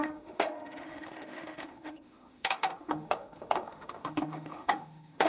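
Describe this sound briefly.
Ratchet wrench with a 24 mm socket clicking rapidly as a bolt is wound out of the steel jig frame.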